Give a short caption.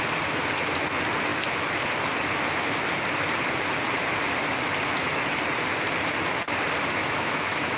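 Heavy rain falling steadily, with runoff pouring in streams from a roof edge and splashing below.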